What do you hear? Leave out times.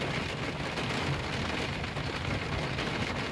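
Rain falling steadily on a car windshield, rising and easing a little in strength, with a low steady hum underneath.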